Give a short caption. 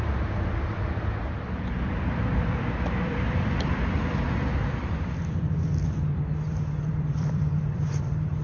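Motor vehicle running nearby.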